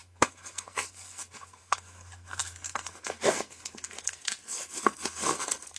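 Trading-card box packaging being torn open and handled: irregular crinkling and tearing with scattered sharp clicks, the sharpest about half a second in.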